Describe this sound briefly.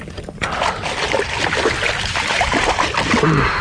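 Water splashing and sloshing against a kayak as a hooked tarpon thrashes while being landed by hand, with scattered small knocks.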